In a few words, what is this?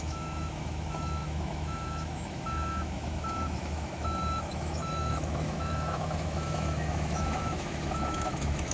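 bulldozer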